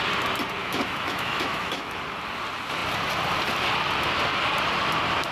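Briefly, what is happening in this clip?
Roadside street ambience: a steady hum of passing traffic, with occasional light clicks and knocks.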